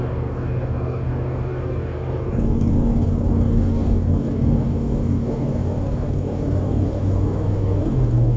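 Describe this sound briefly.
Ford F-150's 5.4L V8 running through a Rough Country cat-back dual exhaust with black tips at a steady cruising engine speed. It is heard first at the exhaust tip from outside the moving truck.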